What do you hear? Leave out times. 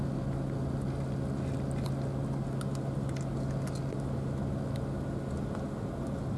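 A cat crunching dry kibble, heard as scattered small crisp clicks, over a steady low mechanical hum like an idling engine.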